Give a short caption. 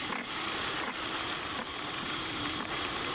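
Myford lathe running under cut on a small metal stud: first a turning cut from the tool post.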